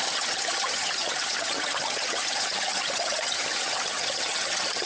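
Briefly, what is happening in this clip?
Steady rushing and trickling of running water, like a stream, with many small splashy ticks and no pause.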